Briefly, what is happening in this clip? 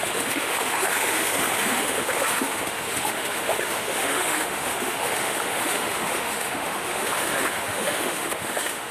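Steady rush of a flowing river with splashing and swishing of legs wading waist-deep through it.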